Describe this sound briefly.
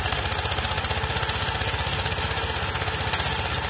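Small 20 hp tractor engine running steadily under load with a rapid, even pulsing beat, driving a rotary tiller through the soil.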